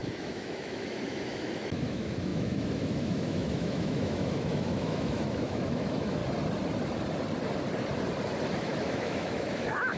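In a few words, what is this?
ocean surf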